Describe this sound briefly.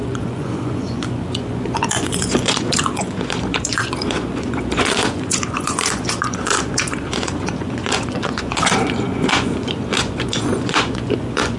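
Close-miked crunching and chewing of tanghulu, the thin hard sugar coating on candied cherry tomatoes cracking between the teeth.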